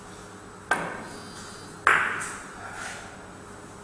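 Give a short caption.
Billiard balls on a carom table clacking as they are struck and collide.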